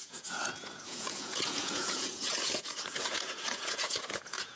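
Cardboard product box being opened by hand: flaps and inner sleeve scraping and rustling, with scattered sharp clicks and taps from the card.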